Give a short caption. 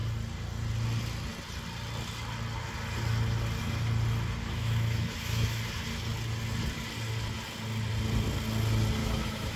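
Ride-on lawn mower engine running steadily under load as it cuts grass, a constant pulsing hum.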